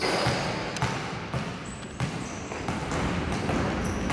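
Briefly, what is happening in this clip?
Basketball game on a hardwood gym court: the ball bouncing and sneakers squeaking in many short, high chirps.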